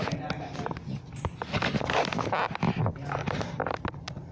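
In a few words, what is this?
voices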